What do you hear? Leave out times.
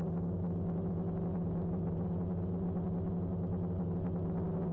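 Multirotor camera drone's electric motors and propellers humming steadily while it hovers and glides slowly.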